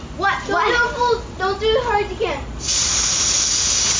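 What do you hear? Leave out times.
Water spraying with a steady hiss that cuts off and comes back abruptly several times, with children's voices calling out in the quiet stretches between.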